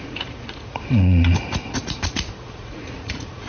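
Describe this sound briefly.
Brass quick-connect fittings for a pressure washer wand, worked together by hand: a series of small sharp metal clicks as the coupler is fitted and locks.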